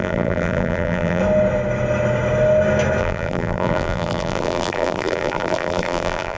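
Front-loader garbage truck (Mack LEU with a McNeilus Atlantic body) running with a steady engine and hydraulic hum as its forks lift and tip the Curotto Can. From about four seconds in comes a rough, loose rush of recycling sliding and clattering out of the tipped can, which dies down near the end.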